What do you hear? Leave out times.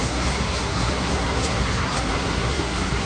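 Soft scratching of a bristle brush spreading shellac over a bare wooden saw handle in short, irregular strokes, over a low steady hum.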